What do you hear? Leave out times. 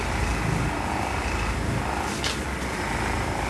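A handheld percussion massage gun running with a faint, steady buzz while it is held against the shoulder and upper back.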